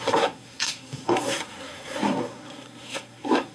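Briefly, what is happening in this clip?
Hobby knife cutting painter's tape along a plastic ruler on a wooden panel, and the ruler being lifted and set down: a string of short scrapes and clicks.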